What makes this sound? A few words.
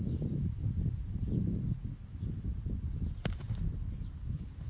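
lacrosse ball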